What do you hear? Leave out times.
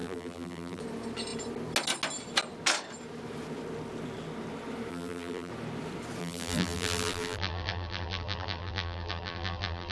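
Small boat's engine idling steadily.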